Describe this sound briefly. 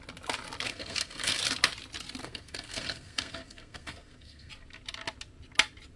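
Plastic packaging crinkling and rustling with small clicks and taps as a plastic wall power point is unwrapped and handled.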